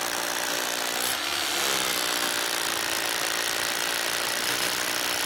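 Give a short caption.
Bosch Bulldog rotary hammer drilling holes for anchor bolts, running steadily.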